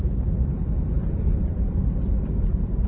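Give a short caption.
Toyota Innova driving, heard from inside the cabin: a steady low rumble of engine and road noise.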